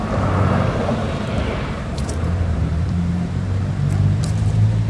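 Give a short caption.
A car driving past on the street.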